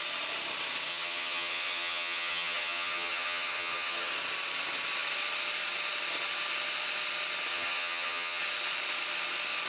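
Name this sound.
angle grinder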